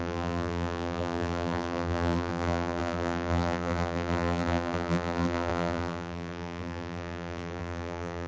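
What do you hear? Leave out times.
Shallow river running over a stony bed: a steady rush of flowing water.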